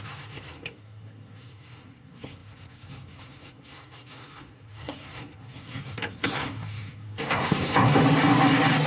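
A cloth towel rubbing over a car's dashboard and gauge in short strokes, over a steady low hum. About seven seconds in, a steam cleaner's jet starts with a sudden loud, even hiss that continues.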